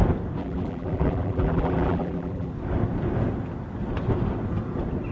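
Gusting wind and rain heard from inside a house: a low rumble of wind that swells and eases every second or two, with light taps of rain.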